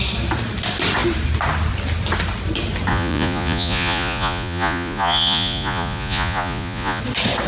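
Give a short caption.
Table tennis rally.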